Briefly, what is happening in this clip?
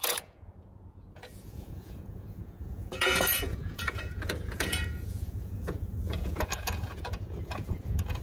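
Metal clicks, clinks and knocks of a wrench, bolts and washers while a flange bearing unit is bolted onto a steel conveyor frame, over a steady low rumble.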